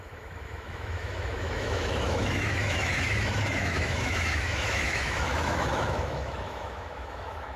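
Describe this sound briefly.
Red double-deck regional-express train, pulled by an electric locomotive, passing close at speed: wheels rumbling and hissing on the rails.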